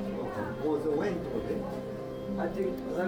varanasi: internet cafe - at the mona lisa cafe
a recording of the mona lisa cafe on the bengali tola - varanasi, march 2008
uttar pradesh, india